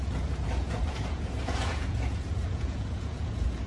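A dog treat being broken into small pieces between the fingers, with a short crackling crumble about two seconds in, over a steady low hum.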